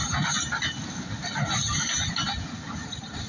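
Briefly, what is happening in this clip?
Container freight wagons rolling past, their wheels and couplings clanking and rattling in an irregular run of knocks.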